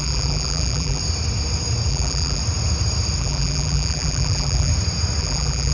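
Crickets and other night insects calling in a steady chorus at two high pitches, with a low rumble underneath.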